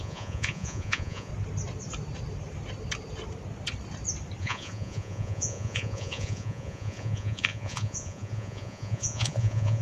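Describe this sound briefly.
Close-up chewing of crunchy grilled field rat.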